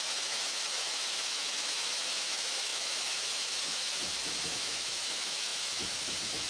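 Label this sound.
steam iron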